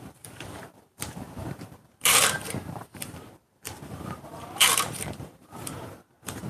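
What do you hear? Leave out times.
Sheets of pattern paper being handled and joined together: paper rustling.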